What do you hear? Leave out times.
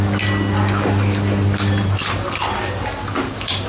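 Eating sounds: crunching and chewing of fried samosa pastry, with scattered clicks of food and fingers on steel plates, two of them leaving a short metallic ring.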